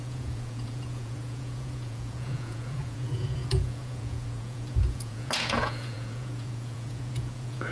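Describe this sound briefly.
A steady low hum with faint handling sounds as a thread whip finish is tied at the head of a fly in a vise.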